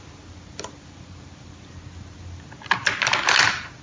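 A single soft click, then a quick, loud flurry of clicking and crackling about three seconds in, from small things being handled on the work table.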